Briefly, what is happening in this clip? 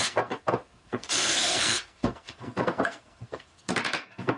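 Cabinet assembly in a wood shop: plywood panels and tools knock and clatter on the workbench again and again.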